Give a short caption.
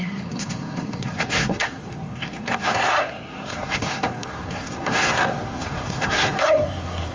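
Kitchen knife cutting boiled goat tripe and intestine on a metal plate.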